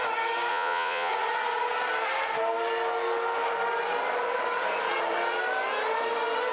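Formula 1 car's 2.4-litre V8 engine at racing speed: a loud, high-pitched scream whose note climbs again and again through the gearshifts.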